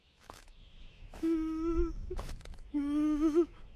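A voice humming two short notes, the second wavering at its end, with a short click between them.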